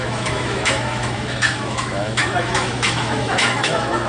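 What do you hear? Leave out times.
Hibachi chef's metal spatula and fork clicking, tapping and scraping on a steel teppanyaki griddle in quick, irregular strokes.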